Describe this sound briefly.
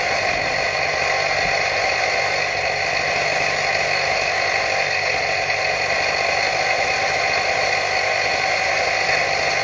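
Steady drone of a motor running continuously, with a constant whine and no change in speed or load.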